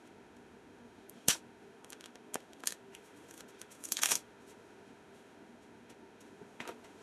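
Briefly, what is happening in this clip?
Scattered sharp clicks and taps of acrylic paint bottles and caps being handled and opened on a craft table.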